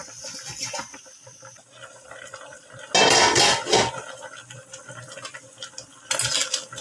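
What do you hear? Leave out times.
A utensil stirring crabs in simmering coconut milk in a metal wok, clanking and scraping against the pan in bursts.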